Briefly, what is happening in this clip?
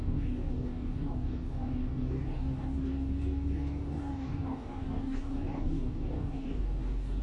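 A bus's diesel engine and drivetrain, heard from inside the passenger saloon as the bus drives along, with a steady drone and a low rumble that swells and fades.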